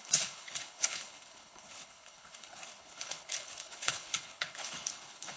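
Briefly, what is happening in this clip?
Footsteps crunching on fallen leaves and twigs along a forest track, heard as irregular crackles and snaps.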